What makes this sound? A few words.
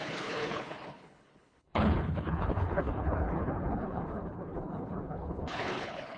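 revolver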